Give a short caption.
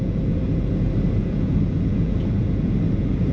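Steady roar of a Boeing 737-800 in flight, heard inside the cabin from a seat over the wing: the CFM56-7B engine and the airflow over the fuselage, deep and unchanging.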